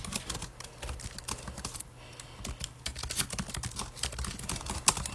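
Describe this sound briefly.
Fingers tapping and typing: a quick, irregular run of light clicks, over a low steady hum.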